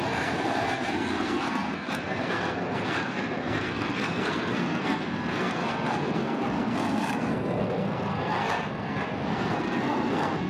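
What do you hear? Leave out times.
Military jet engines.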